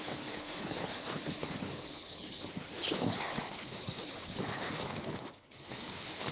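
Aerosol can of silly string hissing as it sprays, with a brief break about five and a half seconds in.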